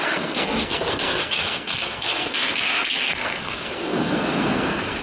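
Wind buffeting the microphone of a body-worn camera, with the gusty rumble setting in about half a second in, over surf washing onto a pebble shore.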